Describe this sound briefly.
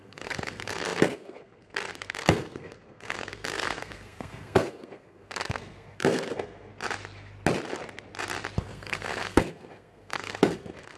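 Fireworks display.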